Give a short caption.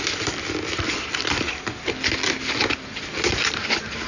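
Hands picking at and tearing the packing tape on a cardboard shipping box, making irregular crackles and taps. A small desk fan blows steadily underneath.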